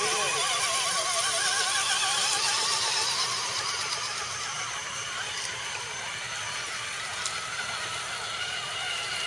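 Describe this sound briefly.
Whine of scale RC crawler trucks' electric motors and geared drivetrains, the pitch wavering up and down with the throttle.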